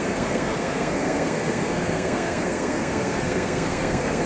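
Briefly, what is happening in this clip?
Steady rushing roar of coal pouring from a rapid loading system's chute into a rail wagon.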